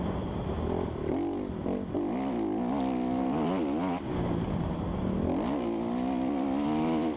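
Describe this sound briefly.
Dirt bike engine ridden hard on a trail, its pitch rising and falling again and again as the rider accelerates, shifts and backs off.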